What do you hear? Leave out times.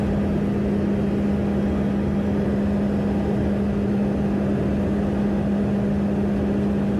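Engine and propeller drone of a small high-wing propeller plane heard from inside the cabin while climbing after takeoff.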